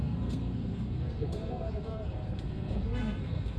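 Street traffic noise with people talking, and a short high-pitched vehicle horn toot near the end.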